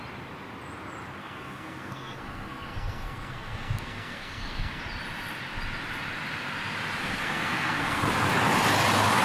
Penn Grove Rd, Hereford, UK - Birds battling traffic
Birds struggling to be heard over traffic.